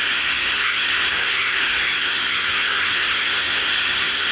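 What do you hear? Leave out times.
Steady wind rush over a helmet-mounted camera at road speed, with the note of a Yamaha YZ450F single-cylinder four-stroke dirt-bike engine running underneath and rising and falling slightly in pitch.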